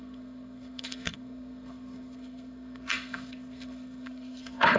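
Plastic and metal parts of a Sennheiser SKM 5000 handheld wireless mic being handled as it is taken apart: a few faint clicks about a second in, a sharp click about three seconds in, and two louder knocks close together near the end.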